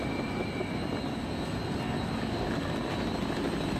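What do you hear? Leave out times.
Passenger train running on the rails, a steady, even rumble heard from inside the coach.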